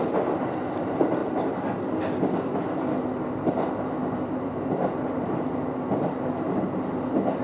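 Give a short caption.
Cabin noise of a KiHa 127 diesel railcar under way: the Komatsu diesel engine's steady drone together with the rumble of wheels on the rails.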